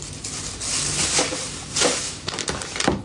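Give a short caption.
Close handling noise at a table.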